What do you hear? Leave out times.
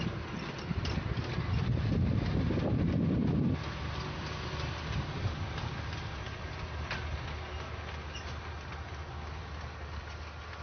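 John Deere 6930 tractor's six-cylinder diesel running steadily under load as it pulls a seed drill across the field.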